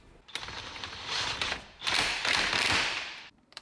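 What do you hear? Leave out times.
Scattered clicks, knocks and plastic rattles of a steering wheel being fitted onto the column and its trim and airbag pushed into place.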